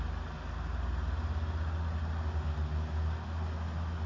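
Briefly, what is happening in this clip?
Antique farm tractor engines running hard under load, pulling a weight-transfer sled.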